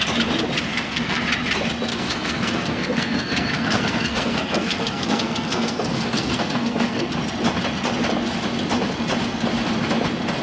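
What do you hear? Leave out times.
PT-INKA passenger coaches rolling past on broad-gauge track, their wheels clattering over the rail joints in a quickening clickety-clack as the departing train gathers speed.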